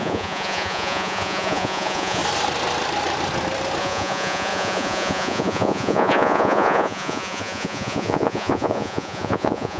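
Vintage car engines running as cars roll past at low speed, with a louder rush lasting about a second around six seconds in as one car passes close.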